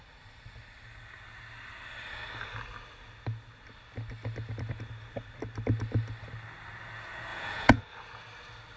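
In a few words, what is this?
car traffic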